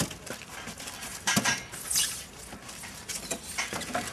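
Scattered knocks and clinks, about five over a few seconds, from hand work on a building site: materials and tools being handled.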